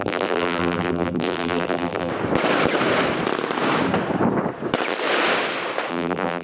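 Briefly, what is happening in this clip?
Evolution Fireworks 'Skyline on Fire' firing: a rapid barrage of shots and bursts, densely packed.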